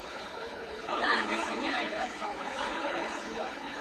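Background chatter: several indistinct voices talking, with no clear words.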